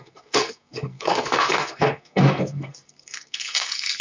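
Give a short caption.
Hockey card box and its card packs being torn open and handled: irregular crinkling and tearing of wrappers and cardboard with sharp clicks.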